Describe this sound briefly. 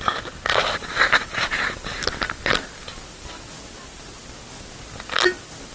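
Crunching and scraping noises close to the microphone.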